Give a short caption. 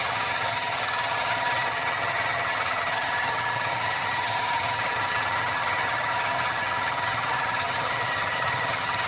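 9 hp mini tiller's engine running steadily under load, driving the tiller as its bed-maker attachment cuts through the soil.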